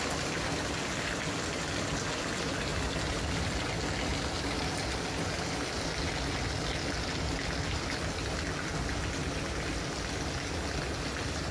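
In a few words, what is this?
rain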